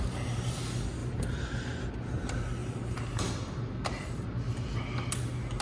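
Sharp clicks and knocks of a sliding glass patio door's handle and latch being worked, the loudest about three and a half seconds in and a few more near the end, over a steady low hum.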